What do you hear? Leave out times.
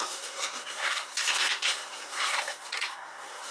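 Cardboard boxes being handled and opened: flaps scraping and rustling, broken by sharp knocks.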